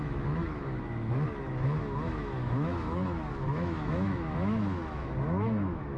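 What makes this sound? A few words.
snowmobile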